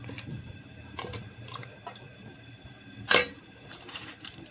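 Metal ladle clinking and scraping against an aluminium cooking pot and bowl as potato curry is dished out: a few light clinks, with one sharper clink a little past three seconds in.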